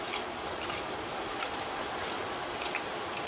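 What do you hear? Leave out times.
Garden hoe scraping and chopping through dry soil and dead plant debris.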